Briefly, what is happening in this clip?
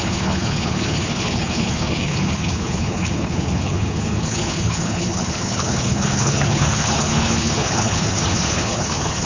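Car engine running with a steady low hum, heard from inside the cabin as the car moves slowly.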